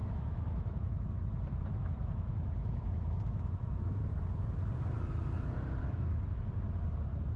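Can-Am off-road vehicle's engine running in a mudhole, a steady low rumble that stays even throughout.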